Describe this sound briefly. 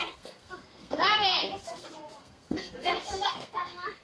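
Children's excited voices calling out and shouting while playing a running game, with a few short knocks in between.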